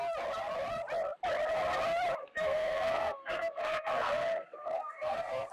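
A pack of beagles baying as they run a rabbit: long, loud, overlapping howls broken by short gaps.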